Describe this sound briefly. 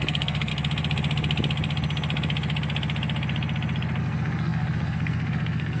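River car ferry's engine running steadily while under way, a constant low hum with no change in pitch or level.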